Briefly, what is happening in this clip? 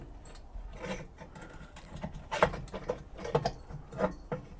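Metal grates clinking, knocking and scraping inside a Char-Griller Akorn kamado as the lower charcoal grate is worked loose and lifted out.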